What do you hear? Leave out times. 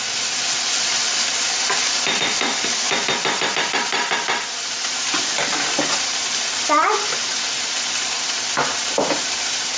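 Diced eggplant and tomato sizzling in a hot frying pan while a spatula stirs and scrapes them, with scattered clicks of the utensil against the pan.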